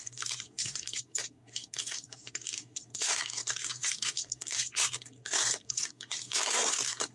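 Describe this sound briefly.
Clear plastic wrap on a box of hockey cards being torn off and crinkled in the hands, in short irregular crackling bursts.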